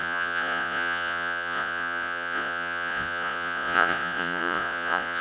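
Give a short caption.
Whitewater rapids rushing past a kayak in a steady roar of moving water.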